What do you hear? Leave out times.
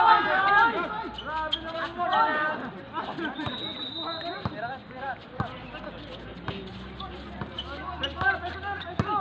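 Basketball bouncing on an outdoor hard court, with many short thuds throughout.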